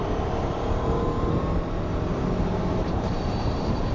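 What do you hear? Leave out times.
Aprilia Tuono V4 1100 Factory's V4 engine running while the bike is ridden, its pitch sliding up and down as the throttle changes, under steady rushing wind noise. The stock exhaust is quiet, barely heard over the wind.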